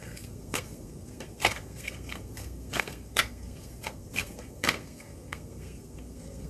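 A deck of oracle cards shuffled by hand: faint, irregular clicks and soft slaps as cards are slid and dropped between the hands.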